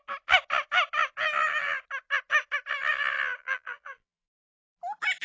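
A rapid run of short, pitched animal calls, about five a second, broken by a pause of about a second some three and a half seconds in before the calls start again.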